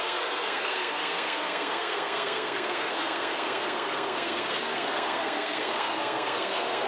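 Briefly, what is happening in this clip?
A field of winged sprint cars racing on a dirt oval, their V8 engines running together as a loud, continuous drone of several overlapping engine notes that rise and fall.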